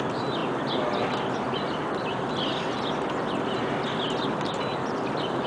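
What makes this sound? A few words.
ambience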